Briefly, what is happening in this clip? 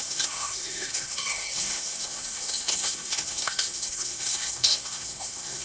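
Water running and splashing steadily, with a few short, high chirps mixed in.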